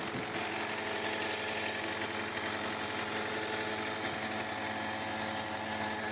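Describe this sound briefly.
Belarus 820 tractor's four-cylinder diesel engine running steadily under load while towing a 7-tonne tanker across a field. Heard from inside the cab.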